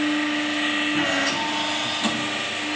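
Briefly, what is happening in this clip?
Vertical plastic injection moulding machine running, its hydraulic pump motor giving a steady hum.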